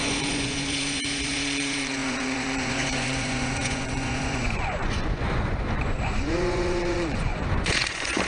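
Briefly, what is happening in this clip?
FPV model plane's motor and propeller picked up by the on-board camera over wind noise.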